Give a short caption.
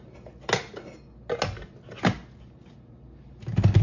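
Stainless steel grounds bin of an OXO Brew burr coffee grinder knocking several times against the grinder's body as it is handled and set back in place.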